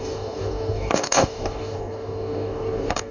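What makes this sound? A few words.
arc welding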